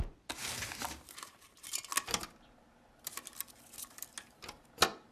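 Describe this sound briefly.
Irregular clicks and knocks in small clusters, with quieter stretches between.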